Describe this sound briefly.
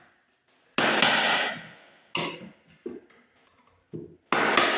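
Hammer striking a screwdriver to knock out the break-out tabs of a plastic wire-mold electrical box: about five sharp blows, each ringing briefly, with a few lighter taps between.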